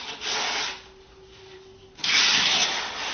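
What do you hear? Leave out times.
Hand trowel working render on a wall.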